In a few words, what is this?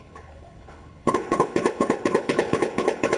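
putt-putt boat engine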